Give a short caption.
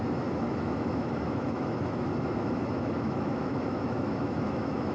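Diesel engine and cab noise of a heavy truck, heard from inside the cab, running steadily as the truck rolls slowly.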